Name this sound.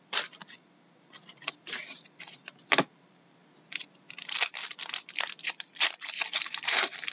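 card pack wrapper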